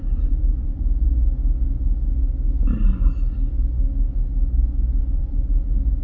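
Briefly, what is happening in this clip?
Steady low rumble and hum in the room.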